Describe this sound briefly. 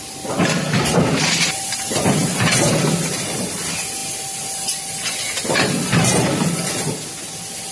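Automatic hot-forging press line running: a constant high hiss.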